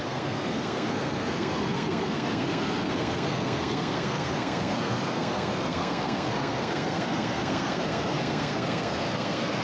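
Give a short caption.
Rocky river rushing over stones and through white-water rapids.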